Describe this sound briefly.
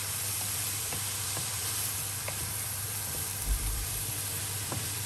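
Brussels sprouts, kale and other vegetables sizzling and steaming in a non-stick frying pan over a steady low hum.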